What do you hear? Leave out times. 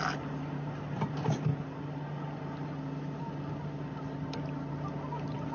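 Chicken-and-tofu sauce simmering in a pot and being stirred with a silicone spatula, with a few clicks of the spatula against the pot.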